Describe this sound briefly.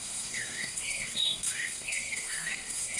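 Nightingale singing: a run of short, varied whistled notes that swoop up and down, with scattered sharp clicks between them.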